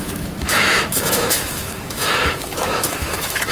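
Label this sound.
footsteps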